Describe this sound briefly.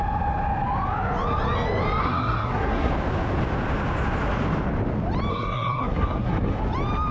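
Expedition Everest's Vekoma coaster train rumbles along the track under heavy wind noise on the microphone, while riders scream.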